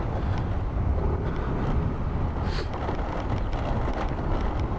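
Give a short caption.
Steady wind rush on the rider's microphone while riding a Yamaha NMAX 155 scooter, with the scooter's engine running faintly beneath it.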